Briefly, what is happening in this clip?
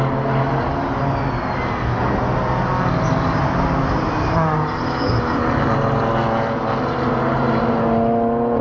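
Several GT4 race cars' engines running hard at racing speed, a pack of cars circulating with overlapping engine notes rising and falling as they accelerate, shift and lift.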